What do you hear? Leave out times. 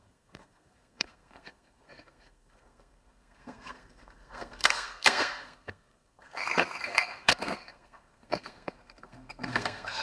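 A person crawling through a narrow concrete tunnel over loose timber: scattered sharp knocks and clatters of wood.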